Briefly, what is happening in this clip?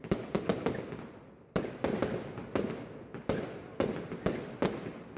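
Fireworks display.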